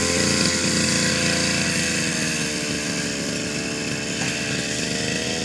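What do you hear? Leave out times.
Backpack brush cutter engine running while its trimmer head cuts grass, its pitch wavering up and down.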